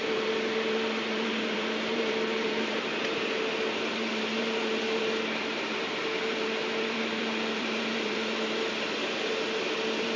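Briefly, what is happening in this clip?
Cooling fan of an argon ion laser setup running steadily, a rushing hum with a low drone and its octave above.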